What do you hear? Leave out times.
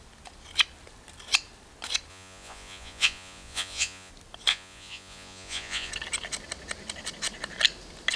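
Knife blade cutting and shaving a green wood stick.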